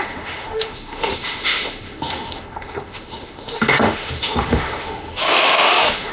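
Aerosol can of whipped cream spraying once near the end, a hissing spurt lasting a little under a second. A few faint knocks come shortly before it.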